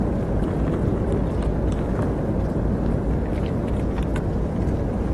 berlin, plänterwald: spreeufer, steg - the city, the country & me: icebreaker, coal barges
icebreaker opens a channel through the ice, coal barges on their way to the nearby power plant, cracking ice-sheets
the city, the country & me: february 12, 2012
Berlin, Germany, 12 February 2012